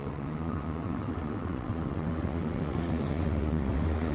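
Steady low engine rumble of road traffic, growing a little louder toward the end.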